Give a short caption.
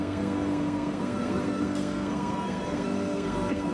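Steady factory machinery hum: a continuous rumble with several held tones running through it, loud and unchanging.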